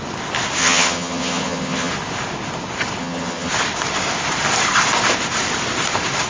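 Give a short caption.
Necktie fabric swishing and rustling as it is pulled and slid through the knot against the shirt collar.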